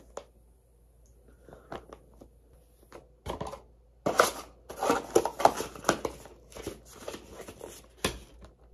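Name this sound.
plastic bag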